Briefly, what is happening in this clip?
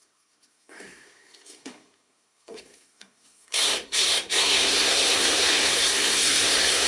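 Reciprocating saw cutting through PVC drain pipe: two quick blips of the trigger.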